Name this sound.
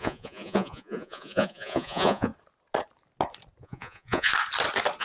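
adhesive tape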